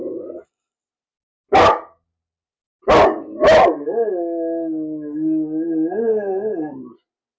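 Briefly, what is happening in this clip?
A dog barking six sharp times in uneven groups.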